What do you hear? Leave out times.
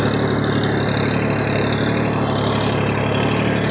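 Massey Ferguson 1035 DI tractor's three-cylinder diesel engine running steadily while the tractor is driven.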